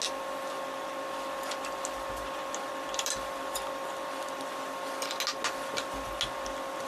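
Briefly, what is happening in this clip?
Metal spoon clinking and scraping against small clear cups as slime is stirred and mixed, heard as scattered faint clicks over a faint steady hum.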